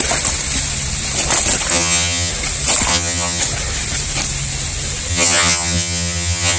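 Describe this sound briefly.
A caught snakehead thrashing against dry grass and leaves while held down by hand: irregular short slaps and rustles in several clusters, over a steady high hiss.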